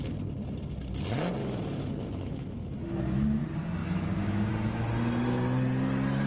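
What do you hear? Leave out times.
Car engines.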